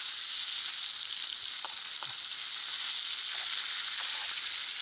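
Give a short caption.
Slab of wild hog meat sizzling steadily in a skillet over campfire coals.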